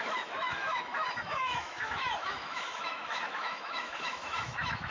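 Many gulls calling at once, short overlapping cries crowding over each other. A low rumble comes in near the end.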